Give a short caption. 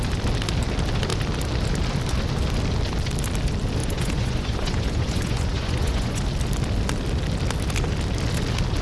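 Open flames burning steadily: a dense, constant rush of fire, heavy in the low end, with many small crackles and pops.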